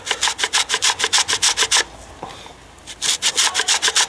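An orange being grated against a metal box grater: quick rasping strokes, about five a second. They stop for about a second just past the halfway mark, then start again.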